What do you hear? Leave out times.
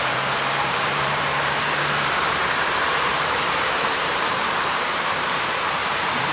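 Steady hiss of distant city traffic.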